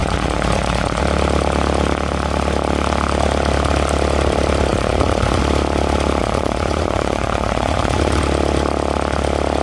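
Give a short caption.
A 1976 Cessna 150M's Continental O-200 four-cylinder piston engine idling steadily, its propeller turning, with the aircraft standing still.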